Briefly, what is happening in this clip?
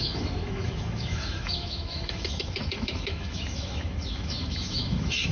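A pack of puppies eating together from a shared plastic tray: busy chewing, lapping and patter.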